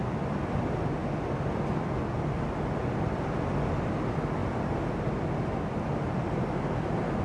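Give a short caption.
Steady drone of a jet airliner in flight heard from inside the cabin: engine and airflow noise, a low even rush with a faint hum underneath, unchanging throughout.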